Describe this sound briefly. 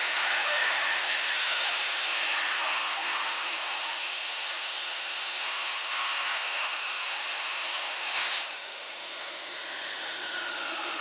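Circular saw starting up and cutting through a particleboard countertop, a steady loud whine with the rasp of the blade in the wood.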